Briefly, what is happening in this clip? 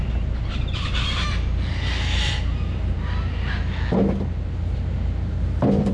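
Car engine running at low speed, a steady low rumble, as it reverses a boat trailer down a riverbank.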